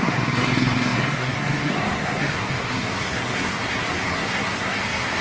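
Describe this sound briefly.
Motorcycle engine running at low speed through shallow floodwater, over a steady hiss of wheels churning through water on the road.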